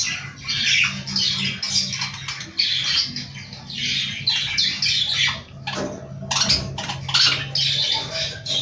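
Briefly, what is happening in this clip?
Budgerigars chattering in a cage: a fast, continuous stream of high chirps, warbles and squawks.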